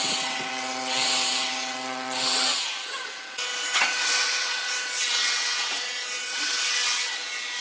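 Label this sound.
drill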